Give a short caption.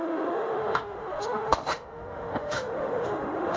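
A steady rushing background noise.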